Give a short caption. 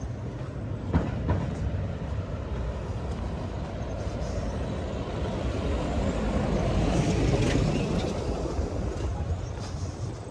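Street traffic: vehicles going by.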